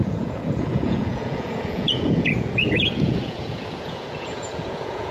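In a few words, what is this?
bulbul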